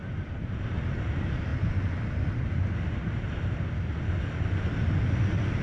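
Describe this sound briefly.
Wind buffeting the microphone and tyre roar from an electric motorcycle, the Volta BCN Sport, riding along at speed with no engine note.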